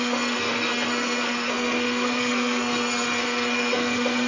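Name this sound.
motor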